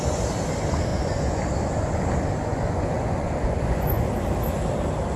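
Steady low rumble of downtown city traffic, an even, unbroken noise with no single event standing out.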